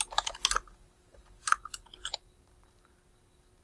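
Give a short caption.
Typing on a computer keyboard.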